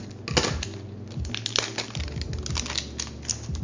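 Scissors cutting open a crinkly plastic package, with a run of irregular sharp crunches and crackles of plastic.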